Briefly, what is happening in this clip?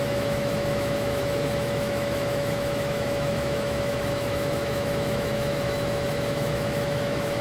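Shop dust-extraction vacuum running with a steady hum, under the rubbing of a hand sanding block on body filler.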